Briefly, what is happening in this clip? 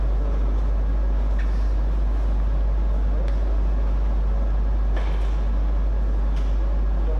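A steady low hum throughout, with scattered short clicks and knocks.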